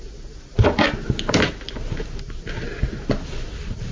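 Sharp metallic clicks and clacks of a folding multitool and small metal enclosure parts being handled, a quick cluster about a second in and one more click near the end.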